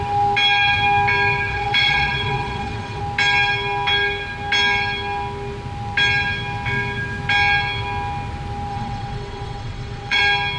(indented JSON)
{
  "title": "Longsdorf, Tandel, Luxemburg - Longsdorf, Ermitage, bells",
  "date": "2012-08-07 12:00:00",
  "description": "An der Longsdorfer Ermitage an einem windigen Sommer Tag. Der Klang der 12 Uhr Glocken.Im Hintergrund Kinderstimmen.\nAt the Longsdorf Ermitage on windy summer day. The sound of the 12 o clock bells. In the background voices of childen.",
  "latitude": "49.90",
  "longitude": "6.21",
  "altitude": "303",
  "timezone": "Europe/Luxembourg"
}